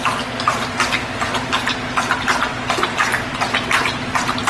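A dog lapping water from a stainless steel bowl: a quick, even run of wet laps, about four a second.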